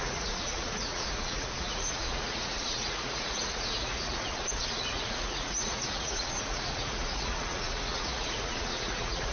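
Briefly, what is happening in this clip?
Creek water running steadily, with small birds chirping over it throughout.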